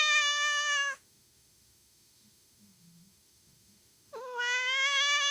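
Domestic cat giving two long meows: the first ends about half a second in, and the second starts about four seconds in.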